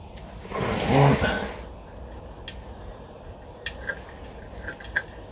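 About a second in, a brief throaty vocal noise from the mechanic. After it come several faint, sharp metallic clicks as small washers and nuts are fitted by hand onto the studs of the oil strainer cover plate on a 1968 VW Beetle 1500's air-cooled flat-four engine.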